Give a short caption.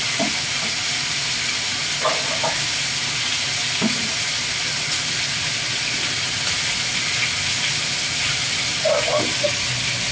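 Fatty pork pieces sizzling in hot oil in a wok as they are browned, a steady hiss with a few brief sharper sounds.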